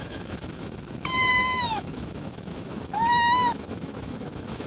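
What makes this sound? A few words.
cat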